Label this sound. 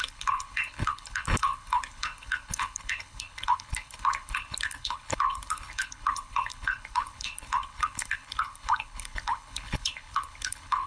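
water drops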